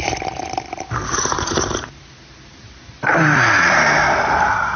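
A man slurping hot tea from a mug. About three seconds in comes a long, drawn-out vocal sigh that falls in pitch and fades.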